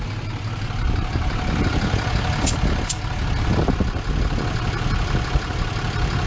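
RAM pickup truck's engine idling steadily, with two short hisses about two and a half seconds in as a pencil-type tire gauge is pressed onto the front tire's valve stem.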